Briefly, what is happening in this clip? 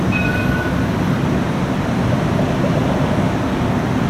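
CAF Urbos low-floor streetcar approaching.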